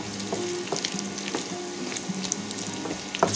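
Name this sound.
frying food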